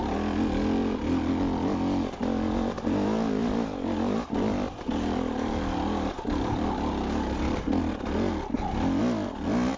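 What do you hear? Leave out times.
KTM enduro dirt bike engine running under a rider on tight single track, its pitch rising and falling as the throttle is worked on and off. Frequent short knocks from the bike over the rough trail.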